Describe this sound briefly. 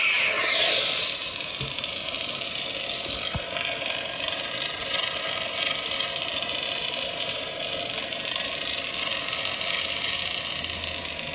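Lightsaber sound board playing an unstable Kylo Ren–style blade sound.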